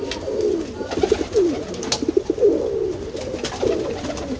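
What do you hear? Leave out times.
A flock of domestic pigeons cooing, many low coos overlapping without a break.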